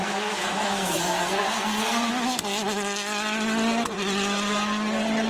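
Citroën DS3 WRC rally car's turbocharged four-cylinder engine accelerating hard. Its revs climb and drop sharply twice, at about two and a half and four seconds in, with a crack at each upshift, then hold a steady high note as the car pulls away.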